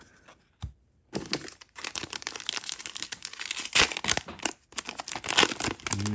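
Trading-card wrappers being torn open and crinkled by hand: a single thump, then from about a second and a half in a dense, loud crackling with sharp snaps.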